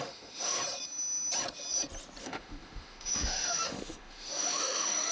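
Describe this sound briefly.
Electric drivetrain of a 1:10 scale RC rock crawler whining in short stop-start throttle bursts as it crawls over rock.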